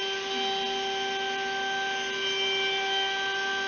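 CNC router spindle running with a steady whine while a square-cornered router bit cuts a roughing pass through padauk hardwood.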